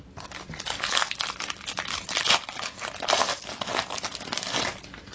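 Foil wrapper of a 2009 Upper Deck baseball card pack crinkling as it is torn open and the cards are pulled out, stopping about four and a half seconds in.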